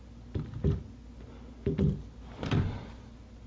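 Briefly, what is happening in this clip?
Knocks and clicks of a Joby GorillaPod's segmented flexible legs being moved and set down on a tabletop.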